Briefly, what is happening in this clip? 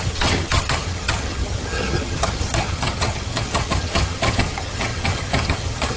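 A dry-erase marker writing on a whiteboard.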